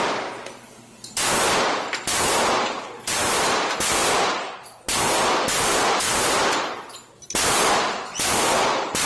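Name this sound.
pistol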